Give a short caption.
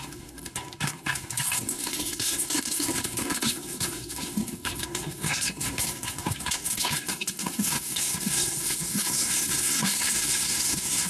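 Popcorn kernels popping in hot oil in a covered pot.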